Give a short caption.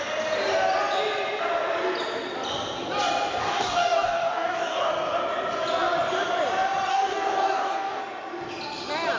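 A basketball being dribbled on a hardwood gym floor during live play. Voices of players and onlookers echo throughout the large gym.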